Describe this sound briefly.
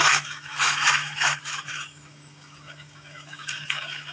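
Hamsters rummaging in wood-shaving bedding: faint, scattered rustles and crunches.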